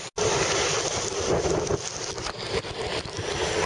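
Strong wind buffeting the microphone on a sailing yacht's deck, with the rush of wind and sea. It cuts out for a moment about a third of a second in, then comes back loud.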